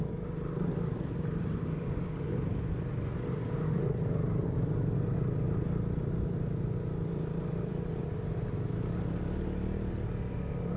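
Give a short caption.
Motorcycle engine running while riding, heard with wind noise.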